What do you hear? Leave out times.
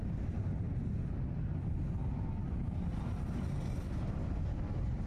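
BNSF intermodal freight train's double-stack well cars rolling past close by: a steady, loud rumble of steel wheels on rail.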